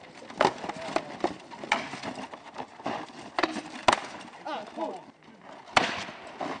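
Rattan swords and axes striking wooden shields and armour in SCA heavy combat: irregular sharp cracks and knocks, with voices in the background.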